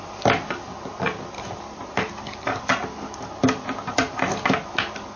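K'nex plastic rods and connectors clicking as they are snapped together and handled: an irregular series of light clicks.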